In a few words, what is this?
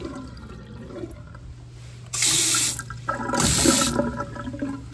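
sink faucet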